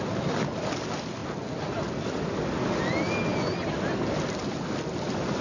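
Swollen Krishna floodwater rushing past in a steady loud wash, with wind buffeting the microphone. A brief high whistle rises and falls about two and a half seconds in.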